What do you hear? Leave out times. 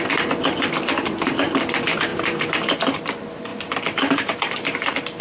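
Typing on a computer keyboard.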